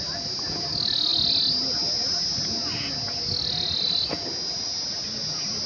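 Steady high-pitched insect buzzing, dipping briefly in pitch about every two and a half seconds.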